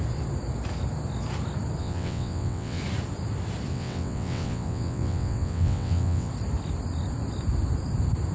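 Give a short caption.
Steady high-pitched insect chorus.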